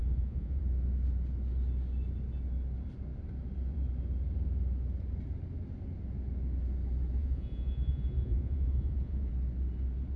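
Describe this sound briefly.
City street traffic heard from a moving vehicle: a steady low rumble of engine and road noise.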